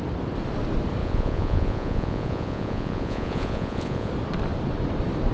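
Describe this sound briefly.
Wind buffeting the microphone: a steady rushing noise.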